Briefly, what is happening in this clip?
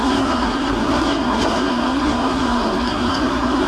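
Steady hum of a running machine with one strong, even tone.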